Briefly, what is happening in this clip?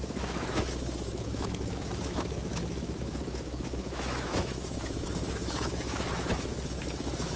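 A steady, loud, low mechanical drone, like an engine or rotor, with a hiss on top and scattered sharp clicks and knocks.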